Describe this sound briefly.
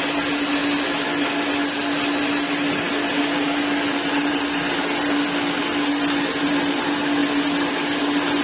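Wooden coffee stirrer chamfering machine running steadily: a constant motor hum over a dense hiss as its cutters round off the ends of the sticks.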